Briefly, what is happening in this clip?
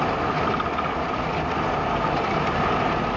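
Steady tyre and engine noise of a vehicle cruising at highway speed, an even rush with no separate events.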